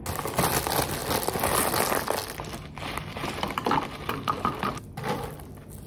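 Thin clear plastic bag crinkling as it is handled and scrunched. It starts abruptly under half a second in, with a run of sharper crackles a little past the middle, and dies away near the end.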